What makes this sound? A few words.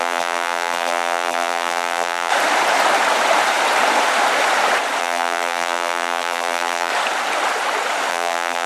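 running water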